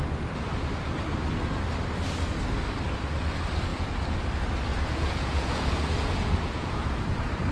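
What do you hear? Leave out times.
Wind buffeting the microphone, a steady low rumble that rises and falls, over the wash of open water.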